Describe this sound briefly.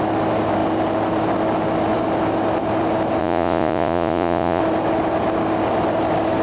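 Iveco 480.10.21 city bus heard from inside the passenger cabin while under way, its engine and drivetrain running loudly and steadily.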